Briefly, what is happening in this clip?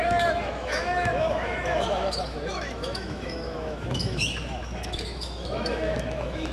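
Basketball bouncing on a hardwood gym floor during a game, amid the voices of players and spectators in a large hall.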